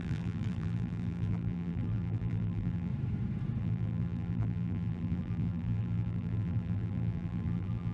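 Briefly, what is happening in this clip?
Steady low rumble of a Boeing 777-300ER's GE90 engines and the airflow, heard inside the passenger cabin on approach.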